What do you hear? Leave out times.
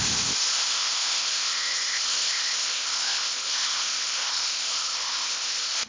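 Belt grinder running.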